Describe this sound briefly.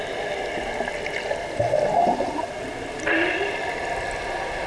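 Muffled underwater sound of a swimming pool heard through a submerged action camera.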